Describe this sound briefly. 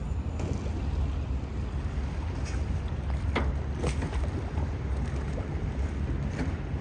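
Steady low mechanical hum from a large moored motor yacht's onboard machinery, with scattered light knocks and clicks.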